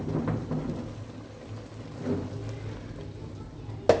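Silicone spatula stirring macaroni in a thick sauce in a non-stick pot, with a soft crackling sizzle from the hot pasta. A single sharp knock about four seconds in as the pot is gripped by its handle and moved.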